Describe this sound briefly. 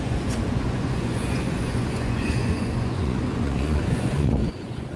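Street traffic of cars and minivans moving slowly close by, a steady low engine rumble.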